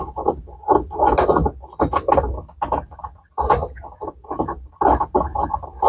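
Irregular small clicks, taps and rustles of hands fitting a small part into a car's dashboard, coming in short uneven bursts.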